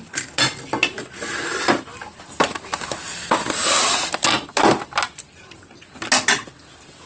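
Cutlery and dishes clinking at a dinner table: a dozen or so sharp clicks and knocks, with a short scrape about three and a half seconds in as a fork works on a serving platter.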